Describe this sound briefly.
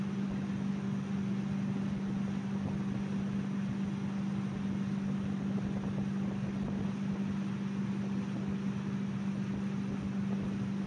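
Tow boat's engine running at a steady pitch at towing speed, over the rush of water churned up in its wake.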